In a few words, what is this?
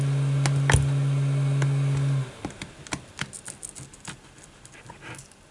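pry tool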